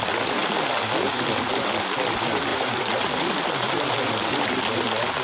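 Steady rain, an even hiss of falling water with no pauses or changes.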